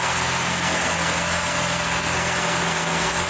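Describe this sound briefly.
Lamborghini Aventador LP700-4's V12 engine idling steadily, echoing in an underground parking garage.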